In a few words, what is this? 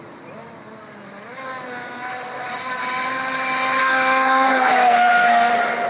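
RC boat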